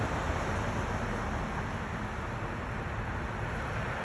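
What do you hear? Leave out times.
City street traffic.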